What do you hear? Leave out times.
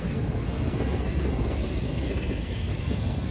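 Double-stack intermodal freight train's container well cars rolling past: a steady, loud rumble of steel wheels on the rails.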